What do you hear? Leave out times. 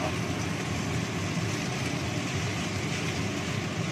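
Steady noise of stir-frying: rice vermicelli and cabbage sizzling in a wok over a gas burner, with a low, even rumble and no breaks.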